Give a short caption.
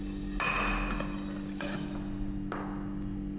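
A metal spoon clinking and scraping against a glass pickle jar and a frying pan while spice masala and mustard oil are spooned in: about five separate sharp clinks.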